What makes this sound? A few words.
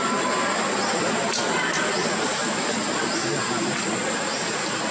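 insects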